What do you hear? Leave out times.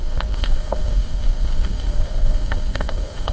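Muffled underwater sound from a camera held below the surface.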